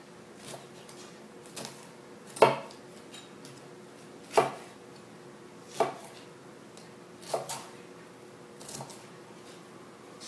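Kitchen knife slicing an orange bell pepper into strips on a plastic cutting board: single knocks of the blade on the board at uneven intervals, about one every second or two, the loudest nearly two and a half seconds in.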